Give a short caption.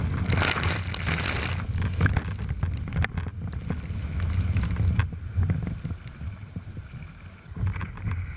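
Choppy sea water splashing and sloshing against a plastic sit-on-top kayak as it is paddled, in irregular surges of spray. Wind rumbles on the microphone underneath.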